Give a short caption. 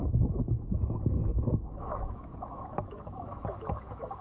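Muffled water sloshing and gurgling.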